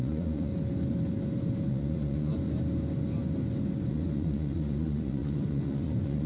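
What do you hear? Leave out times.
Cabin noise of a Boeing 737 airliner climbing after takeoff: the steady rumble of its jet engines and the airflow, heard from a window seat over the wing.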